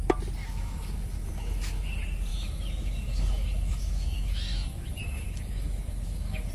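Outdoor ambience: a steady low rumble with faint bird chirps through the middle, and one sharp click just after the start.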